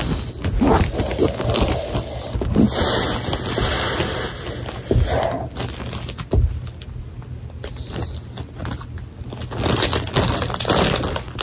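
Plastic jewellery bag crinkling and rustling in irregular bursts as a necklace is handled, with scattered light clicks.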